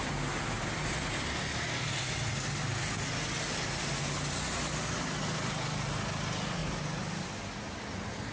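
Motor vehicle engine and road noise: a steady low engine hum that eases off about seven and a half seconds in.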